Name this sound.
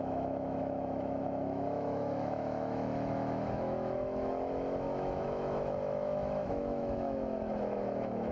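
truck engine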